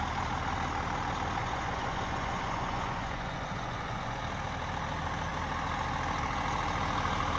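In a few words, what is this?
truck engine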